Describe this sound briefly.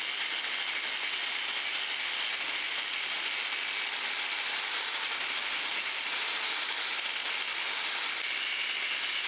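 Electric angle grinder running with a steady high whine, its disc grinding down the aluminium weld over the oil drain bolt hole of a Honda Vario crankcase. This is the tidying of the fresh weld, and the pitch wavers slightly as the disc bites.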